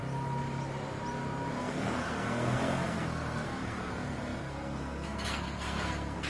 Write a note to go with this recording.
A small soundwalk on a normal summer day on the busiest street in the city. Recorded with Zoom Hn4 Pro.